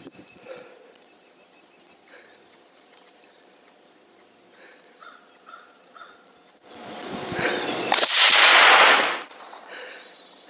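A single .308 rifle shot about three-quarters of the way in, sharp and loud, followed by about a second of trailing noise.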